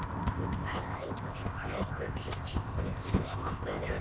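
Distant, overlapping chatter and calls of children and adults around a youth baseball field, with scattered sharp light clicks.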